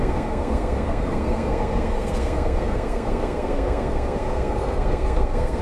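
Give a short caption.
Steady rumble and rattle of a railway passenger carriage running at speed along the track, heard from inside the coach.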